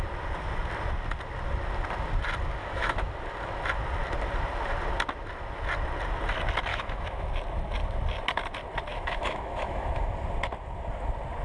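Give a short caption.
Skateboard wheels rolling fast on asphalt, a steady rumble with wind buffeting the microphone and occasional sharp clicks.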